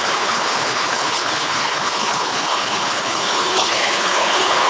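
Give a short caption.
Model railway trains running around the layout: the steady whirr of the small locomotive motors and the rattle of wheels on the track.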